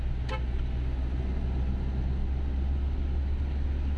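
Bus motorhome driving, heard from inside the cabin: a steady low engine and road rumble. A short high-pitched sound cuts in briefly about half a second in.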